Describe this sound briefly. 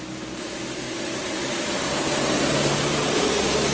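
A vehicle passing by.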